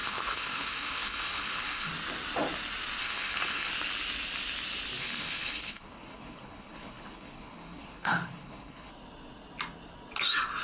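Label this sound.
pouring liquid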